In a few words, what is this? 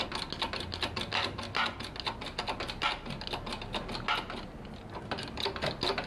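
clicking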